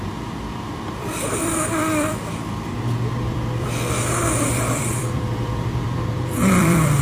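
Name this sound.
dog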